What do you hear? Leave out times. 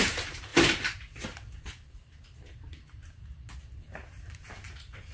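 Rustling and scraping of cardboard and plastic packaging being handled.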